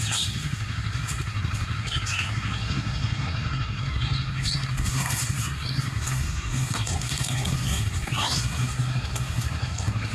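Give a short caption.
Steady low hum of a running engine.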